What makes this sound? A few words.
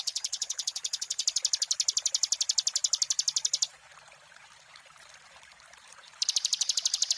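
bird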